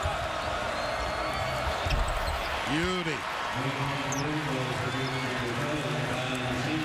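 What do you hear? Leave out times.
Steady crowd noise in a packed basketball arena, with a ball dribbling on the hardwood court and a few brief high squeaks from players' shoes.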